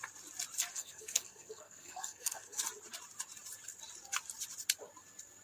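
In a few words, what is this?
paper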